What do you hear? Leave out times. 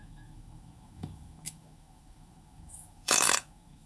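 Scissors snipping through the rubber neck of a slime-filled balloon.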